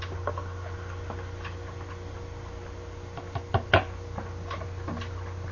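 Beer poured from a large plastic bottle into a glass mug: faint pouring and fizzing with scattered light clicks and two sharper clicks about three and a half seconds in, over a steady low hum.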